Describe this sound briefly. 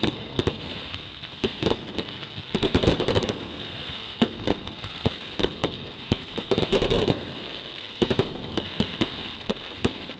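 Night mascletà fireworks: a rapid, unbroken barrage of bangs and crackling from aerial shells.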